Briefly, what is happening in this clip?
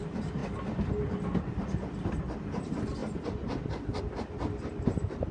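A steam train on the move, heard from an open carriage window: a steady, rapid run of clicks and beats from the wheels on the rail joints and the exhaust of the working locomotive, a Taff Vale Railway O2 tank engine, over a low rumble.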